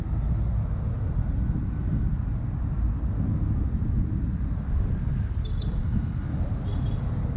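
Steady wind noise on the microphone of a camera riding on a moving bicycle, with street traffic beneath it. Two faint, brief high-pitched tones about five and a half and six and a half seconds in.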